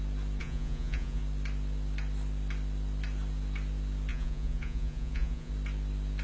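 Steady low hum with faint, regular ticking about twice a second.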